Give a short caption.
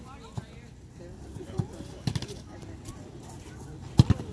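Outdoor youth soccer match heard from the sideline: distant players' and spectators' voices, with several sharp thuds of the ball being kicked.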